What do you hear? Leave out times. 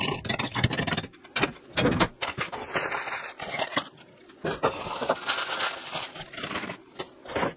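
Fire being laid in a brick-lined stove firebox.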